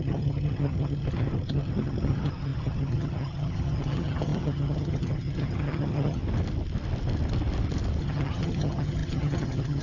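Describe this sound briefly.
Wind buffeting the microphone while riding over a grassy track.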